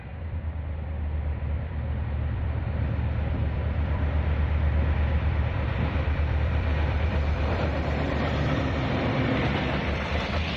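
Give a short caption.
Diesel-electric locomotive R155 hauling a freight train as it approaches and passes, its engine's low drone growing louder.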